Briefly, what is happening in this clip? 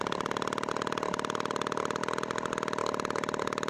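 Giant-scale model Spitfire's 3W-55 single-cylinder two-stroke petrol engine running steadily, its pitch wavering up and down with throttle changes as the model taxis.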